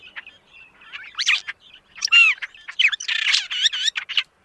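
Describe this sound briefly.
Magpie starling (Speculipastor bicolor) calling: a fast, varied string of short chattering notes and squeaks with occasional slurred whistles, broken by brief pauses.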